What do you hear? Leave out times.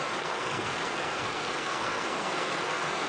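Heavy downpour falling on a truck's roof and windshield, heard from inside the cab as a steady rush.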